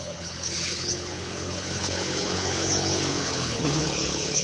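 A motor vehicle's engine running steadily, growing louder toward the middle and shifting pitch about three and a half seconds in. Small birds chirp high above it, with a quick run of chirps near the end.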